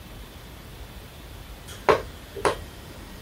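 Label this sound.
push button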